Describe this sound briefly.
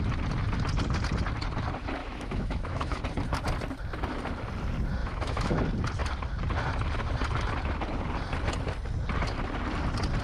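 Downhill mountain bike run at speed on a dry, rough trail: heavy wind rumble on the rider's camera, with the bike clattering and knocking over the ground.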